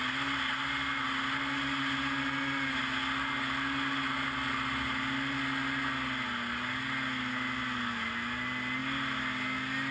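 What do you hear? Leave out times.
2022 Ski-Doo Freeride 850 two-stroke snowmobile engine running at high, steady revs under load as it climbs through deep snow.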